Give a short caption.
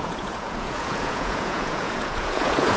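Small waves breaking and washing up a pebble shore.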